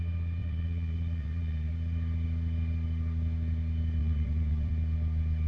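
Low bass sine test tone played through a rebuilt Soundstream car amplifier during a sine-sweep test, a steady hum that grows slowly louder.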